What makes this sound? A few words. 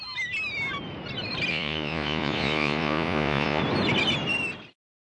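bird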